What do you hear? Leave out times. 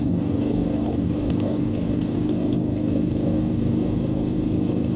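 Kawasaki Vulcan 800's V-twin engine running under way.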